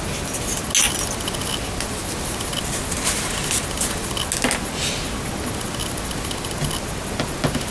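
Small items being picked up and set down on a hobby workbench: a few sharp clicks and taps over a faint steady hiss, the loudest about half a second in.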